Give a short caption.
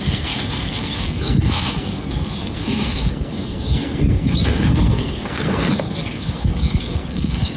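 Akadama soil granules scooped and poured over a seed tray: gritty rattling and scraping in irregular bursts as a layer is spread to cover sown Podocarpus seeds.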